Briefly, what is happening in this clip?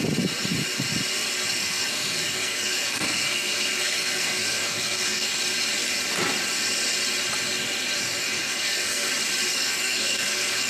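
SECR P class 0-6-0 tank engine standing with a steady hiss of escaping steam.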